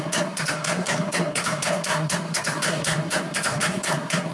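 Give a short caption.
A bank of timer relays in an electromechanical telephone exchange clicking nonstop in a fast, steady, catchy rhythm. These relays make and break the circuits that time the ringing, ringback and busy signals.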